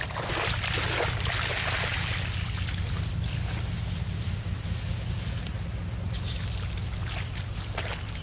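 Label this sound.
water splashing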